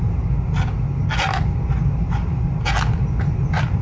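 Black plastic gold pan being swirled and shaken with water and paydirt in it: three brief swishes and scrapes of water and fine material moving across the pan, over a low steady hum.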